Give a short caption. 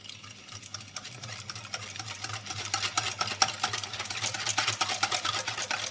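Stainless steel balloon whisk beating eggs, oil and sugar in a glass bowl.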